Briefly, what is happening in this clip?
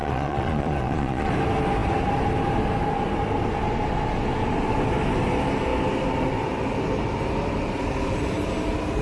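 E4 series MAX double-decker Shinkansen pulling out of the station and gathering speed, its motors giving a whine that slowly rises in pitch over the steady rumble of the moving cars.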